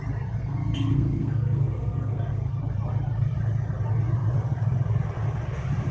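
A motor vehicle's engine running steadily, a continuous low rumble.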